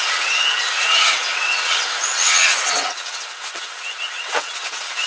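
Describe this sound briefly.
Small birds chirping in the background, short quick chirps repeated over a faint steady hiss.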